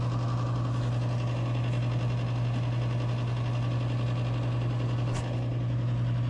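Gas furnace running with a loud, steady low motor hum, and a single short click about five seconds in.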